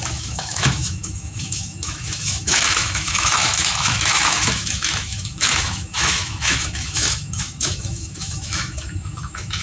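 Wax paper rustling and crinkling in irregular bursts as a sheet of ready-made pastry crust is unrolled and handled on it.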